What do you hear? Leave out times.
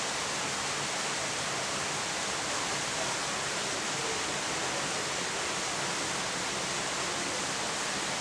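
Steady, even rushing noise, unbroken and at a constant level.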